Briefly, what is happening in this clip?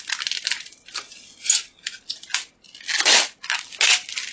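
Protective plastic film being peeled off the tempered-glass side panel of an NZXT H510 PC case.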